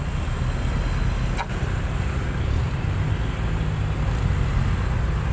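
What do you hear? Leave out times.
Heavy truck's diesel engine pulling a lowboy trailer at low speed.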